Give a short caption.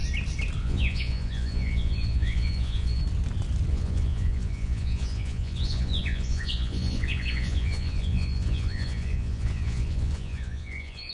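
Many small birds chirping and singing over a steady low rumble of outdoor background noise.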